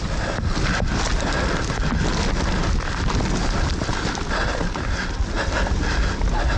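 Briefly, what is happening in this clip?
Wind buffeting a mountain bike's camera microphone as it rides down a dirt trail, under a steady low rumble with many scattered clicks and rattles from the bike over rough ground.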